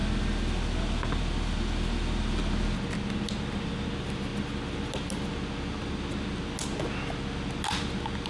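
A knife blade stabbing and prying at the metal bottom of an Easy Cheese aerosol can on a plastic cutting board: a string of sharp clicks and knocks, the loudest about seven and a half seconds in. The blade has gone into the bottom of the can, and the can does not burst.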